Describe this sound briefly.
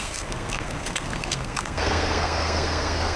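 A spoon clinking and scraping against a metal camping pot while coffee is stirred: a dozen or so light, uneven clicks.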